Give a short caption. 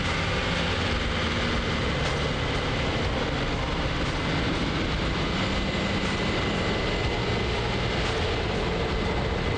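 Steady roar of tyres on the road and wind rushing past a camera mounted under a lifted Chevrolet Colorado ZR2's front suspension, the truck cruising at freeway speed.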